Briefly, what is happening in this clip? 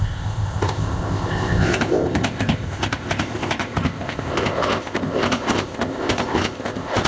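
Amtrak Auto Train passing at speed.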